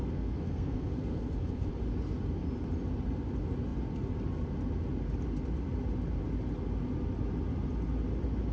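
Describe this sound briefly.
Cabin noise inside an Airbus A321 airliner.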